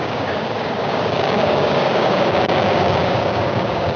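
Falcon 9 first stage's nine Merlin engines during ascent, heard from the ground as a steady, crackling rumble that grows slightly louder about a second in.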